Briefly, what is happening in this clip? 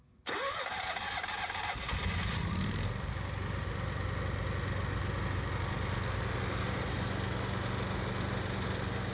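Cummins Onan QG 6500 propane RV generator being started with its electric starter.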